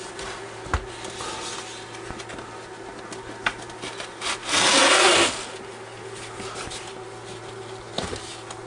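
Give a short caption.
Handling noise as a laser engraver on a wooden baseboard is set down and slid into a fabric-lined enclosure.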